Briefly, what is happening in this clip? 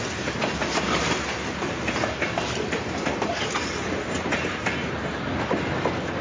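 Freight train of covered hopper cars rolling past, its steel wheels clicking over the rail joints.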